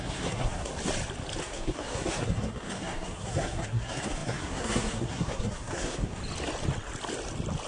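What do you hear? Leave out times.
Wind buffeting the microphone over the sloshing of shallow surf around a wading angler.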